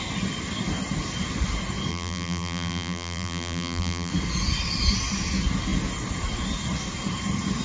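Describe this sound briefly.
Insects trilling in chorus, several overlapping steady high-pitched tones with one chirping in a regular pulse, faint.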